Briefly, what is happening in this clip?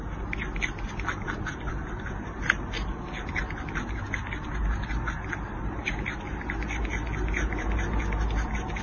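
A small pet rodent nibbling a piece of food held in its paws: faint, quick, irregular crisp clicks of gnawing and crunching.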